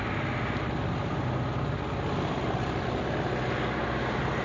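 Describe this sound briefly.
Fishing boat engine running steadily under way through choppy sea: a constant drone with the rush of water and spray over it.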